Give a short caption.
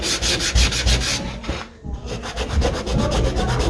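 Folded sandpaper rubbed by hand over a carved wooden panel, rounding and smoothing the carved edges.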